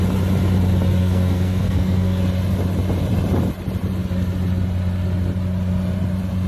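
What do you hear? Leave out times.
Kubota DC70 combine harvester's diesel engine and threshing machinery running under load with a steady low drone.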